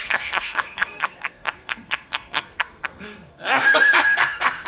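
A man laughing hard and uncontrollably: a rapid string of short, high 'ha' bursts, about five a second, rising into a louder, long, high-pitched shriek of laughter about three and a half seconds in.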